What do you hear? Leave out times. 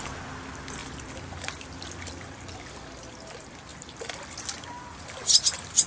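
Barn swallows calling: sharp high chirps.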